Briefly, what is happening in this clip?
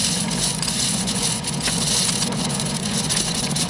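Steady road noise from riding a bicycle on a wet road in the rain: a low rumble and a high hiss, with wind on the action camera's microphone.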